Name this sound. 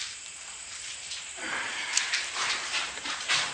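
footsteps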